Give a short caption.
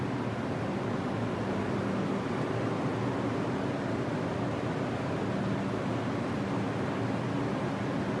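Subway train standing at the platform with its doors open, giving a loud, steady rumble and hum with no speech and no change.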